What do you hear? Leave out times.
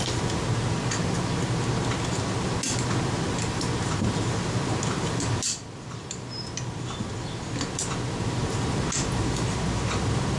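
Irregular small metallic clicks and taps of steel tweezers against the Kodak Retina IIIc's film advance shaft parts as the spring on the advance shaft is worked into its slot.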